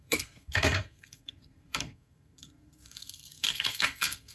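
Metal garlic press clicking and clacking in the hand as garlic is pressed over a jar: a few sharp separate clicks, then a short, dense crunchy, scraping rattle about three and a half seconds in.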